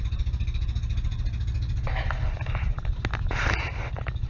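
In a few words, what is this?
boat engine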